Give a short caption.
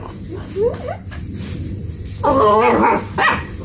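A 12-week-old working cocker spaniel puppy barking and yowling in several bouts, some calls sliding down in pitch like a howl.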